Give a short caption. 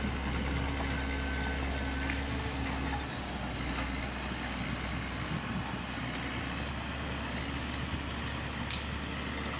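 Caterpillar 140M motor grader's diesel engine running under load while it grades a gravel road, with a few sharp knocks of stones.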